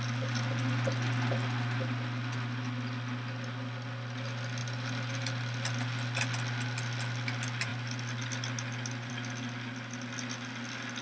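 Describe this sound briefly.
Small electric motor driving a kinetic diorama's mechanism: a steady hum with light clicking and rattling from its moving parts, swelling a little now and then.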